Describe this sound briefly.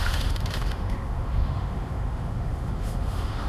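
Wind rumbling steadily on a body-worn camera's microphone.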